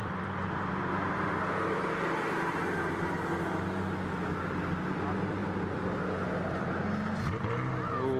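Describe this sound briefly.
Lamborghini Aventador V12 engine running as the car pulls out and drives off at low speed, a steady low drone that weakens as it moves away.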